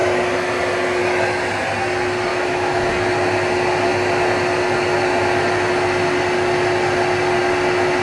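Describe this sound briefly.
Shop vacuum running steadily, sucking through a drill-press dust-extraction attachment, over a bench drill press running and boring into a wood block.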